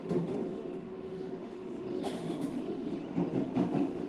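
An R188 subway car on the 7 line running at speed, heard from inside the car: a steady rumble with a steady hum, broken by a few sharp clicks.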